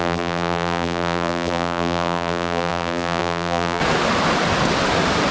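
Shallow rocky stream running over stones, with a small cascade upstream: a steady, even rush of water.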